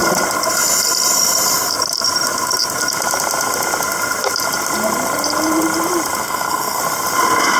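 Underwater ambience heard through a camera housing: a steady hiss with a few sharp clicks and crackles around the middle. A louder rush of noise builds near the end.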